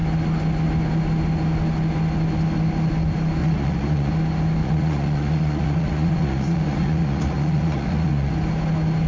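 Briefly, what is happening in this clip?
Cabin noise inside a Boeing 737-800 taxiing, its CFM56-7B engines near idle: a steady drone with a strong low hum, a fainter high whine and a rumble beneath.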